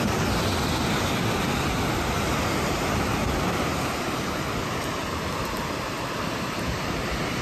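Caribbean surf breaking on a sandy beach: a steady rush of waves.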